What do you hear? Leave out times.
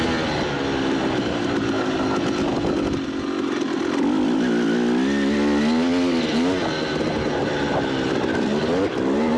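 Single-cylinder two-stroke engine of a 2016 KTM 250 XC dirt bike being ridden hard, its pitch climbing under throttle and dropping back again and again as the rider accelerates, shifts and rolls off.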